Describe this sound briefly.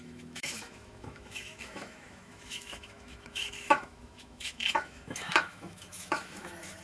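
Knife slicing a green bell pepper held in the hand: a string of short crisp cuts, with pieces dropping into a metal bowl.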